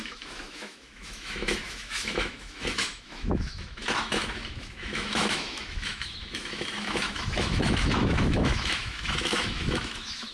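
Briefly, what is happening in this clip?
Footsteps and the irregular knocks and clatter of boating gear being handled and carried.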